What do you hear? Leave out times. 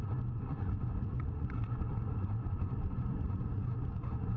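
Steady low wind rumble and road noise on an action camera riding at speed in a bunch of road cyclists.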